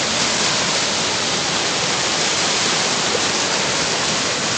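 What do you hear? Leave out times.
Small sea waves washing in and breaking along the shore.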